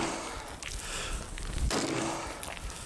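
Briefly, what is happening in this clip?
Axe chopping into a log on a chopping block.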